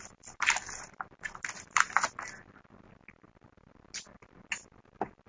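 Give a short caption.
Crinkling of a foil potato chip bag as a hand rummages inside it for chips.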